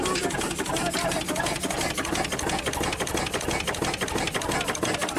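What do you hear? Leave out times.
A 1949 38 hp Blackstone stationary diesel engine running, a steady, fast clatter of evenly spaced mechanical knocks.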